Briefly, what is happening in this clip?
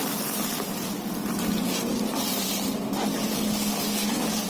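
Thick plastic bubble wrap being pulled open and handled, a continuous crinkling and rustling with scattered sharp crackles.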